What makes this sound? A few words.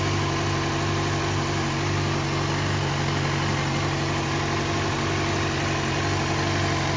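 motorcycle engine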